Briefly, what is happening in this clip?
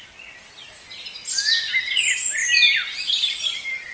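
Wild birds chirping and singing in bouts of quick calls and trills, with quieter stretches between them.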